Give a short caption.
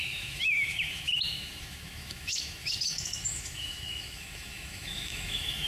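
Several small songbirds singing in the countryside: a busy run of short chirps and quick whistled notes, some rising and some falling, continuing throughout.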